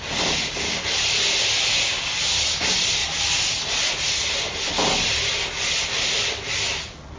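A chalkboard eraser rubbed back and forth across a chalkboard, wiping off chalk writing in repeated strokes; the scrubbing hiss stops about six and a half seconds in.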